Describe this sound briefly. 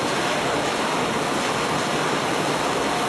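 Flexo printer-slotter-die-cutter-folder-gluer for corrugated boxes running in production: a steady, loud mechanical din of turning rollers and board sheets feeding through the line.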